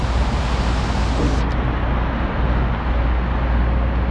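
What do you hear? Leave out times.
Steady city street noise: road traffic running with a constant low rumble.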